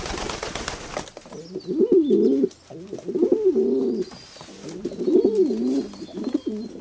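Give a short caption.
Irani high flyer pigeons cooing.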